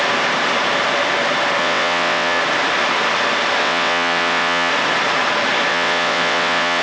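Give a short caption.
Ceccato automatic car wash tunnel running: spinning wash brushes, water spray and machine motors together make a loud, steady rushing noise with a faint steady whine in it.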